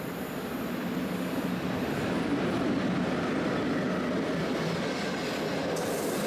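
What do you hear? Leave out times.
PKP Intercity passenger train, hauled by a Class EU07 electric locomotive, rolling into the platform with its wheels and coaches rumbling past.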